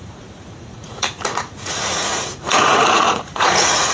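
Plastic toy car and its wired remote being handled: a few sharp clicks, then a short stretch of rattling, scraping noise with a louder click in the middle.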